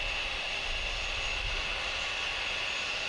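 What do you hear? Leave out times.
Steady jet airliner engine noise at an airport.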